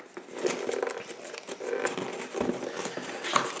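Folding knife blade cutting through the packing tape along the edge of a cardboard box: an irregular run of scratching and small crackling clicks, with light knocks as the box is handled.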